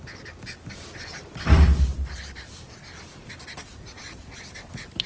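Felt-tip marker writing on paper: faint, scattered scratches and taps as the letters are drawn. About one and a half seconds in comes a brief, dull bump, louder than the writing.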